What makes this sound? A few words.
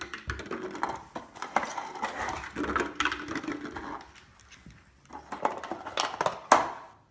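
dog claws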